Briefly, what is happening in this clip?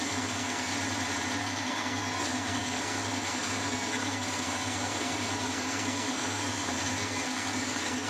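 Milling machine running with an end mill cutting a 3/8 inch bore into a small metal tailstock casting: a steady machine drone with the cutter's chatter and a regular low pulsing.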